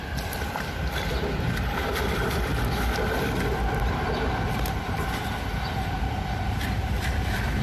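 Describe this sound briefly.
Steady low rumble with a faint sustained whine of a train passing on an elevated railway. Over it, scattered splashes and drips as a nylon cast net is dipped and rinsed in river water.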